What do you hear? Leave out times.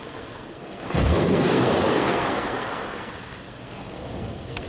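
Small waves breaking on a shingle beach.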